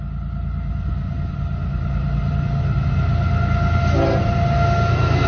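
FEC GE ES44C4 diesel locomotives approach and come alongside. Their low engine rumble grows steadily louder, and steady higher tones join in about two-thirds of the way through as the lead unit nears.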